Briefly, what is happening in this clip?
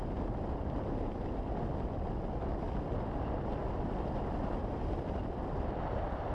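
Wind rushing over the microphone of a camera mounted on a hang glider in flight: a steady, loud, deep rush of airflow with no breaks.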